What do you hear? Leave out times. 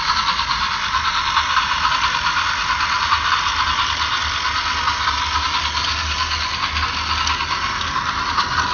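Battery-powered Toys "R" Us Imaginarium Express toy train running on plastic track: its small electric motor and plastic gearbox whirring steadily.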